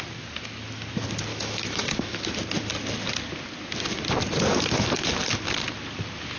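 Rain hitting a plastic bag wrapped over the camera, heard as irregular crackling taps, thickest about four to five seconds in.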